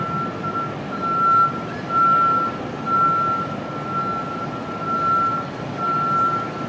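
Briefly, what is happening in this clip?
Backup warning alarm on construction equipment at a building site, beeping over and over at one pitch and heard from a distance over a low city rumble.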